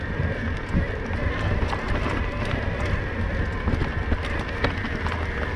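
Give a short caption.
Mountain bike riding over a rough dirt trail: a steady low rumble of wind and trail vibration on the camera, with frequent clicks and rattles from the bike over bumps and a faint steady whine.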